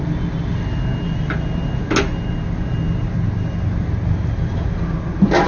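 Two metallic clanks, about one and a half seconds in and again near the end, the second ringing briefly, as a steel oil-drain collector bowl on its stand is handled and raised under a car on a lift. A steady low hum runs underneath.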